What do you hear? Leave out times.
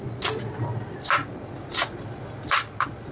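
Chef's knife chopping a small red onion on a plastic cutting board.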